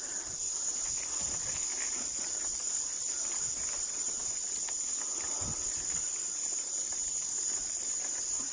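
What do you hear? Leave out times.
A steady, high-pitched chorus of insects, with a few faint low knocks from a mountain bike climbing a rocky trail.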